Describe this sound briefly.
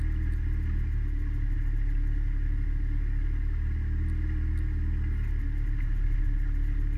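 Mariner outboard motor running steadily while driving the boat along, heard from aboard.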